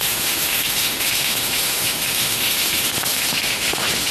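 Heavy rain pouring onto a paved driveway and street: a steady hiss, with a few sharper drip ticks near the end.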